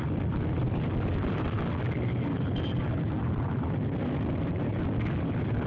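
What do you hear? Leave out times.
Engines of several off-road motorcycles and ATVs running together as they ride slowly past, a loud, steady blend of engine noise.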